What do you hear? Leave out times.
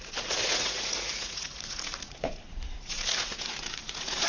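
Clear plastic shrink wrap being torn and peeled off a vinyl LP jacket and handled, crinkling throughout with a few sharp snaps.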